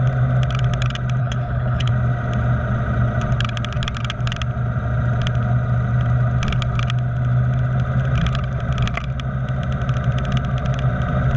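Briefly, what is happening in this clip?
Motorcycle engine running steadily while riding in traffic, under constant wind and road noise.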